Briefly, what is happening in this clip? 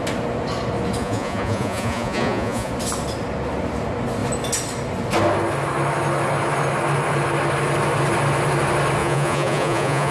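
Steady machine-shop machinery din with scattered metallic clinks of tools and parts handled on a workbench.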